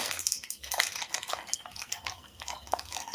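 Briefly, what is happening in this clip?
Plastic wrappers of Parle-G biscuit packs crinkling and rustling as hands handle and open them, with two long stretches of dense crackling and a few short rustles and taps before and after.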